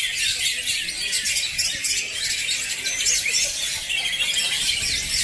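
A dense chorus of many cucak hijau (green leafbirds) singing at once, with overlapping chirps, whistles and rapid trills that never let up.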